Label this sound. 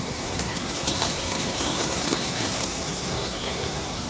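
rustling leaves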